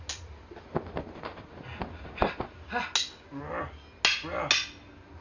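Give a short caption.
Foley sounds for a spear-and-sword fight: a run of sharp knocks and clanks from struck props, the last few louder with a bright metallic ring.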